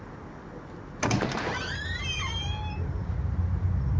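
A sharp click about a second in, then a door hinge creaking open in a high, wavering squeal that glides down and up for about a second and a half, over a low rumble that grows louder toward the end.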